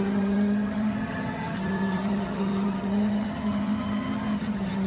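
Hyundai i30 N TCR race car's turbocharged 2.0-litre four-cylinder engine running hard at high revs, heard from inside the cockpit. The pitch climbs slowly and steps down a little twice, about one and a half seconds in and again about four and a half seconds in.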